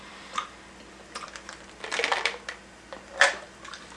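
A person chewing a mouthful of gummy vitamins: a few scattered short clicks from the mouth, the loudest about three and a half seconds in.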